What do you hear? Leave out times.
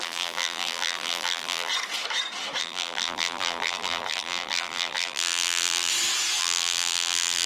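Metalworking on a stainless steel grille.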